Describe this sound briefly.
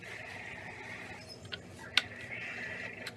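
Hands working on the plastic underside of a Dell Inspiron N5110 laptop.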